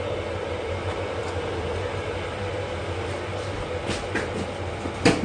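Stainless-steel electric kettle at the boil, a steady rumbling hiss, with a sharp click a little after five seconds in.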